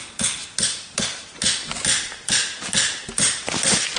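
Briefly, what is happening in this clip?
Glock field knife hacking repeatedly into an old stump to chip out resin-rich fatwood (Kienspan).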